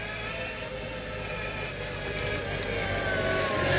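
Hitachi ZW40 compact wheel loader's diesel engine running as it drives up, with a wavering whine over the engine note, growing steadily louder as the machine draws near.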